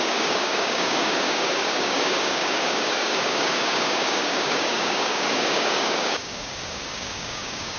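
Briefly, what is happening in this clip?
Steady rushing hiss of the Krka River waterfalls, a dense roar of water tumbling over the travertine cascades.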